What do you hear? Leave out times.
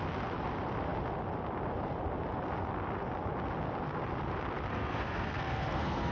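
Steady wind rushing over the microphone of a camera carried in paraglider flight.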